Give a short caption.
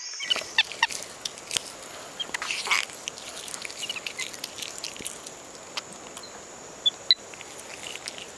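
Close-range clicks, knocks and rustles of a capuchin monkey handling the camera, with scattered short high chirps and a steady high whine behind them.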